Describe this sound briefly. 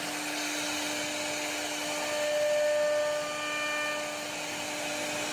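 CNC router spindle carving wood.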